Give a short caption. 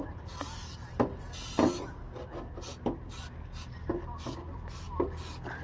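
A hand rubbing and scraping inside the aluminium wing of a Piper PA-38 Tomahawk, reached in through an inspection hole in the underside.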